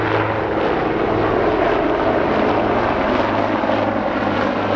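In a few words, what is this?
helicopter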